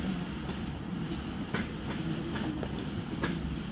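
Steady low rumble of room noise with a few faint taps between about two and three and a half seconds in, likely bare feet stepping on judo tatami mats.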